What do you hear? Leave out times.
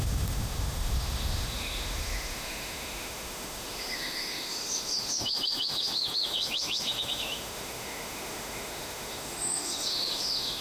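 Wild birds singing in a forest: scattered songs and calls.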